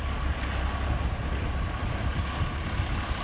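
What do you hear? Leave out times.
International Harvester farm tractor's engine running as the tractor drives past.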